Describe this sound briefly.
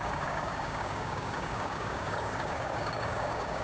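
Diesel locomotive running steadily as it hauls a passenger train past.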